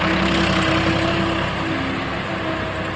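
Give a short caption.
Farm tractor's diesel engine running steadily under load, pulling a trolley heaped with earth.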